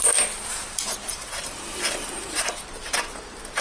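Socket wrench and spark plug being handled on a small mower engine while the plug is unscrewed: a few short metallic clicks and scrapes, the loudest just after the start, another about a second in and another near the end.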